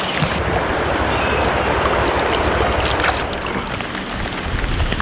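River water rushing and splashing along the side of a drifting boat, a steady hiss that swells about halfway through and eases near the end, with a few light ticks.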